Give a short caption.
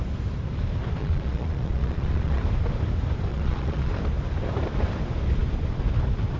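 Lava river flowing down its channel: a steady rushing noise with scattered faint crackles, as bits of crust and spatter break and fall, under a low wind rumble on the microphone.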